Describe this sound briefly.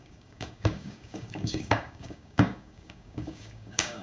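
Trading cards being snapped and set down on a playmat during play: a handful of sharp, scattered clicks.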